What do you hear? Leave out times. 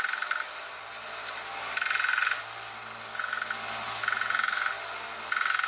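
A 1x30 bench belt sander used as a belt grinder runs with a steady motor hum while steel is pressed against the belt in several passes, a hissing grind with a whine that comes and goes.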